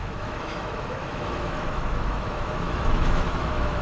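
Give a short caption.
Mercedes-Benz Citaro C2 Euro 6 city bus standing with its engine idling steadily.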